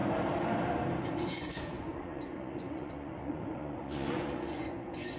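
Metal tools and engine parts clinking as a mechanic works on a JCB engine during a top overhaul: a few short, ringing metallic clinks, some in quick clusters, over a steady low hum.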